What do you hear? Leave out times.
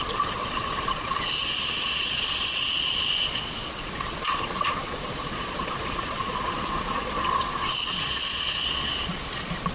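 Scuba diver breathing underwater through a regulator.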